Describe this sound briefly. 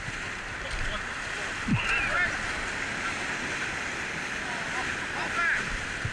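Whitewater rapids rushing and splashing around an inflatable raft, with a few sharp knocks as the paddles and waves strike. Voices call out now and then over the water.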